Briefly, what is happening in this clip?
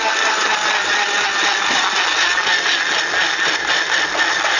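Electric blender running, chopping fresh tomatoes into a coarse pulp.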